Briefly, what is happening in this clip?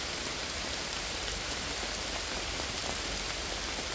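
Steady rain falling on forest foliage: an even hiss of many drops that does not let up.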